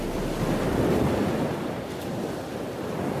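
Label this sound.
ocean waves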